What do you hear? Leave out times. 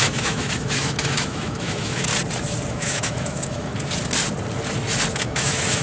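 Old, sherbet-like granular snow crunching and scraping in repeated short bursts as a shoe kicks through it and a gloved hand presses and rubs into it.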